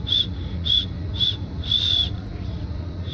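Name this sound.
squeak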